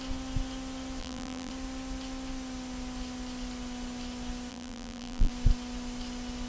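A steady low hum, with two pairs of short, low thumps: one pair about half a second in, the other about five seconds later.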